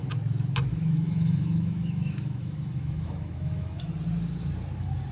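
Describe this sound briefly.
A small metal spatula clinking and scraping against a miniature aluminium wok while stirring frying meat. It comes in two runs of quick taps.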